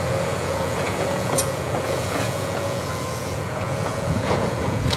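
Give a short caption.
Caterpillar 329E hydraulic excavator running under load with a steady whine, its demolition jaw crunching and tearing at concrete block and sheet metal, with repeated crashes and clatters of falling debris.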